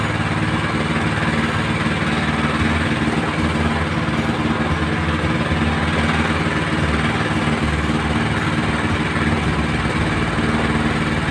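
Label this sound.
tiller engine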